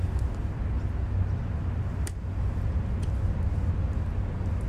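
Steady low rumble of background road traffic, with a few faint ticks and one sharper click a little after two seconds in from hands tying the air layer to its stake.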